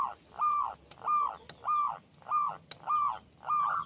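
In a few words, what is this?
dove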